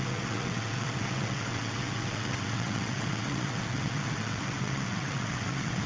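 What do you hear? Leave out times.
HO-scale model coal train running: the steady electric hum of the model locomotives' motors with the rumble of many cars' wheels rolling on the track.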